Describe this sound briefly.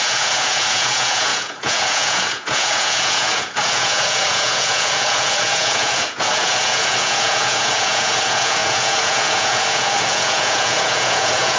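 Food processor grinding blanched almonds into crumbs, running steadily.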